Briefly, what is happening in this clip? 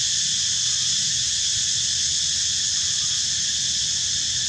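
Steady, high-pitched chorus of insects, unbroken throughout, with a faint low hum beneath.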